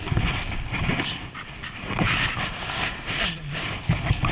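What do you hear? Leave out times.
Snowboard sliding and carving through soft snow in the trees, an uneven hiss and scrape that swells with each turn, with scattered knocks and thumps.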